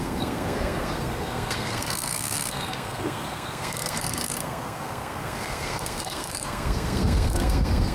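Fixed-spool fishing reel being wound in short spells of about half a second, each a high, hissing whirr. Wind buffets the microphone near the end.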